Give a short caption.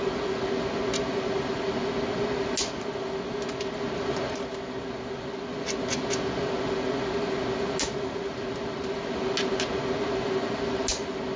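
Stone knapping with a hammerstone while shaping a biface.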